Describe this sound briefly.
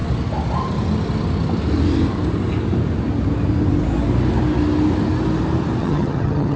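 City street traffic: a steady rumble of cars and other vehicles passing on the road.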